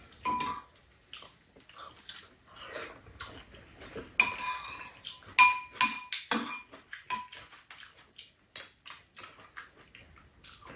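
Metal spoons and chopsticks clinking and scraping against bowls while eating, a scatter of sharp, briefly ringing clinks, the loudest about four and five and a half seconds in.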